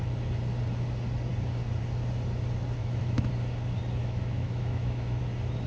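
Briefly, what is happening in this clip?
Steady low hum of background noise, with a few faint, short, high peeps from a day-old button quail chick.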